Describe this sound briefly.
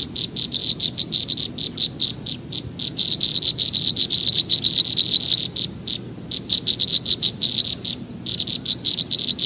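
Insects trilling: a fast, high, pulsing chorus that stops briefly now and then and starts again.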